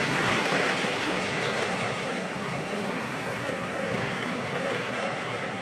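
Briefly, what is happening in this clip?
Sea surf washing onto a rocky shore.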